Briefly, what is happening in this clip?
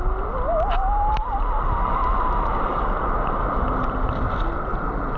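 Steady, muffled rumble of rushing stream and waterfall water heard underwater through a submerged camera, with scattered sharp clicks.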